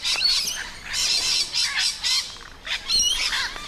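Several wild birds calling at once: a busy mix of rapid scratchy calls and short sliding whistled notes, high in pitch.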